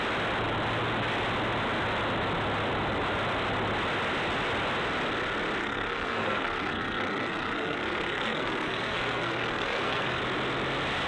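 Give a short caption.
Loud, steady engine drone and rushing air from a Wilga aircraft in flight, picked up by an onboard camera.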